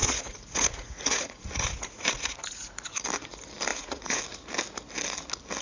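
Close-miked crunching and chewing of Doritos corn tortilla chips: a run of crisp crunches, about two a second.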